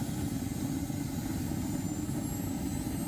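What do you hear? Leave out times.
Radio-controlled aircraft flying, its whine slowly rising and falling in pitch as it moves around, over a steady rushing wind noise on the microphone.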